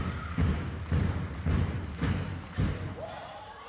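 A handball being bounced on a sports-hall floor: a steady dribble of about six bounces, roughly two a second, each with a short echo, fading out after about three seconds.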